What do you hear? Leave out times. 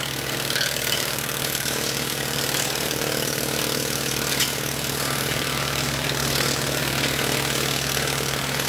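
OXXN OX-8100 PTO-driven wood chipper, with hydraulic feed rollers, chewing steadily through branches and a leafy limb while the tractor engine runs under load.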